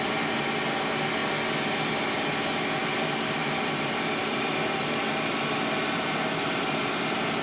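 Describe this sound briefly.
Allis-Chalmers 8070 tractor's six-cylinder diesel engine running steadily under load while pulling a disc.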